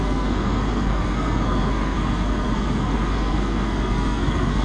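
Steady rush of a Lexus LS 460's climate-control blower running inside the closed cabin, over a constant low hum.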